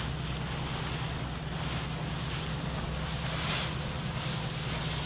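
A boat's engine drones steadily under way in lumpy seas, under wind buffeting the microphone and water rushing along the hull, with a few brief louder surges of spray.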